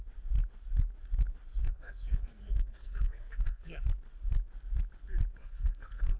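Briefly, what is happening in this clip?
Walking footsteps jolting a body-worn camera.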